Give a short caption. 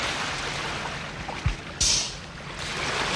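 Outdoor shoreline sound: wind buffeting the microphone and water washing at the edge.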